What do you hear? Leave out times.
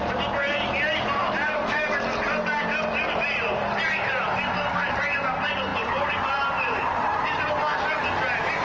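A pack of Ford Crown Victoria stock cars racing on a dirt oval, their V8 engines running hard.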